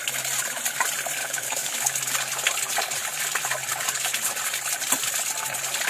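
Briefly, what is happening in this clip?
Forest stream trickling: a steady watery rush with many small splashes.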